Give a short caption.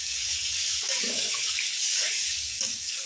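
Water poured into a hot karahi of fried papaya and spice paste, hissing and sizzling as it hits the hot oil.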